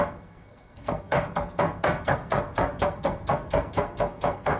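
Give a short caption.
Kitchen knife finely slicing myoga and ginger on a plastic cutting board: runs of quick, even knocks of the blade on the board with short pauses between them.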